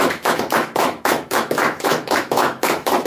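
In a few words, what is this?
hand clapping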